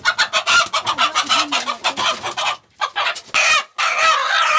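Chickens squawking loudly and clucking in distress, with wings flapping, as a hen is grabbed by hand in the coop, the calls breaking off briefly twice.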